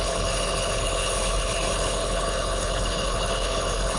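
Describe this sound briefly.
Compressor nebulizer switched on and running: a steady motor hum with an even hiss of air and mist through the mouthpiece.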